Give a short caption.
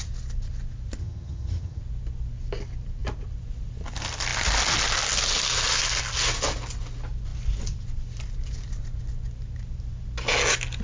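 Foil trading-card pack wrappers being torn open and crinkled by hand, in several bursts of rustling, with light taps and clicks of cards being handled in between.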